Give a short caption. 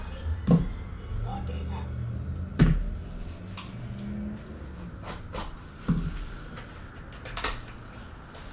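Upper Deck SP Game Used hockey card pack being torn open and its cards handled.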